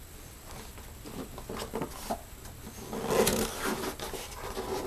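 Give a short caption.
A folding knife slitting the packing tape on a cardboard shipping box, with scraping and rubbing of blade on tape and cardboard in several short spells and a few sharp clicks.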